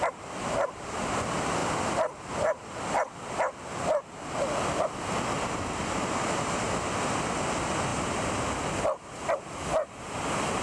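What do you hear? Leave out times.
American Eskimo dog barking in quick runs of several sharp barks with pauses between.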